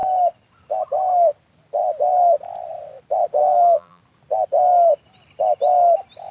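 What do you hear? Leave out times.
Spotted doves cooing close by.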